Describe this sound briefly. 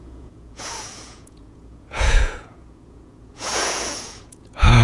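A person breathing.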